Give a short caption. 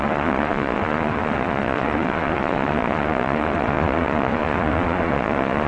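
Steady machinery noise from a large car carrier ship passing close by, with a low hum under an even hiss.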